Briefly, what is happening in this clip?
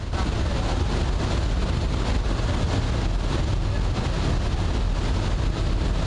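Churning wake water behind a ship, rushing steadily with a heavy low rumble and wind on the microphone.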